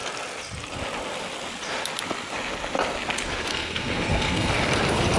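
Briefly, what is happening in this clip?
Mountain bike on a downhill trail: a few scattered clicks and rattles.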